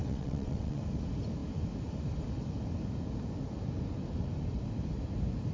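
Steady low rumble of wind buffeting the microphone, over the wash of surf breaking on the shore.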